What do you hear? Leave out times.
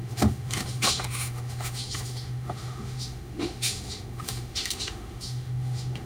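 Hands handling the plastic case of a Jensen portable AM/FM Walkman-style radio: scattered small clicks and knocks as it is turned over.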